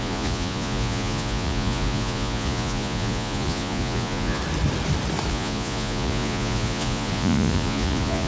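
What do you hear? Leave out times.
Steady sizzling hiss with scattered light crackles from lamb kebabs on metal skewers cooking over hot charcoal.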